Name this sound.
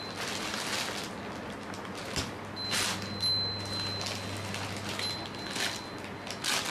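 fabric rustling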